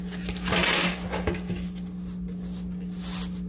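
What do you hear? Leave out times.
A knife cutting through a rubber radiator hose: irregular small scrapes and clicks as the blade works through the rubber, trimming the new hose to length.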